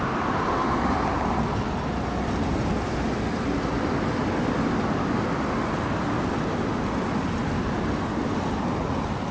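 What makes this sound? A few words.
road traffic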